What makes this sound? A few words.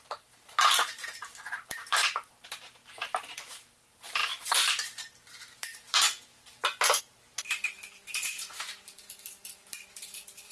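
mitre saw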